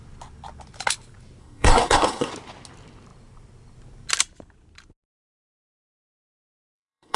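Pistol drill: a few light clicks of handling, then two quick pistol shots about a quarter second apart, each trailing off in a short echo. A sharper click follows a couple of seconds later, and near the end one more sharp bang fades quickly.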